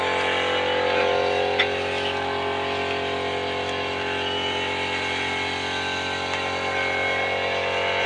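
Steady, even drone of a motor or engine running with an unchanging pitch, and a faint click about two seconds in.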